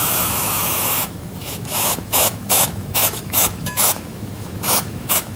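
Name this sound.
aerosol spray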